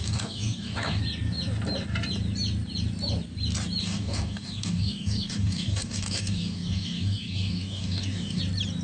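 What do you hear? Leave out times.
Birds chirping rapidly and without pause, quick high falling chirps over a low steady hum, broken by a few sharp clicks.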